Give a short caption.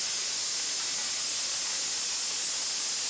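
Vibratory bowl feeder running with tear-gas cartridge parts in its steel bowl.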